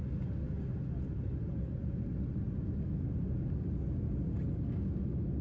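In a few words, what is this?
airliner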